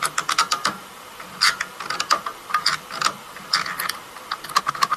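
Rapid, irregular clicking of a floor buffer's plastic handle-switch mechanism worked by hand: the spring-loaded safety button and its wedge snapping in and out, several clicks a second.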